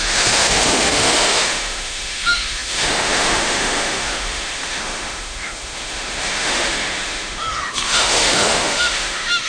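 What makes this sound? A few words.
ocean waves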